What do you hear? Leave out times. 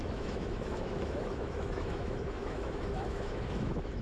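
Motor vehicle driving, a steady low rumble of engine and road noise with a constant drone.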